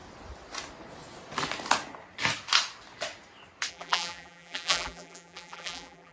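Footsteps crunching over a floor littered with debris, flaking plaster and scattered paper: an irregular string of sharp crunches and crackles that starts about half a second in, over a quiet room.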